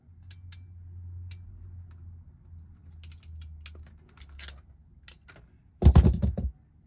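Ratcheting crimping tool clicking as it is worked on a terminal pin at the end of a thin wire. Scattered clicks build to a quick run of ratchet clicks, with the loudest clatter near the end as the jaws close and release.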